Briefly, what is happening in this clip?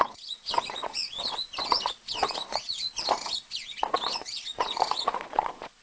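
A horse's hooves clip-clopping at a walk, with birds chirping over them.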